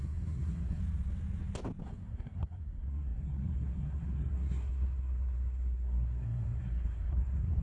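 Steady low rumble throughout, with a few sharp knocks about one and a half and two and a half seconds in.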